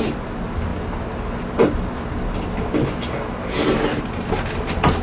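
Close-miked eating sounds: a spoonful taken into the mouth with a short airy slurp at the start, then chewing, with sharp clicks of a metal spoon against a plastic bowl, the loudest about one and a half seconds in, and another airy slurp about three and a half seconds in.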